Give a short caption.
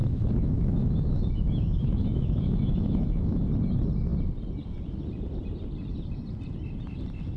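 Wind rumbling and buffeting on the microphone in open desert.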